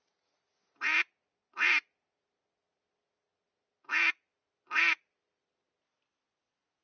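Duck call blown in four short quacks, in two pairs with the quacks of each pair under a second apart and about three seconds between the pairs. The hand cupped around the call's end is opened and closed to give the quacks the right tone.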